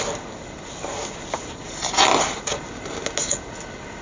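A magazine page being turned by hand: one short paper swish about two seconds in, then a light tap of paper or hand a second later, over quiet room tone.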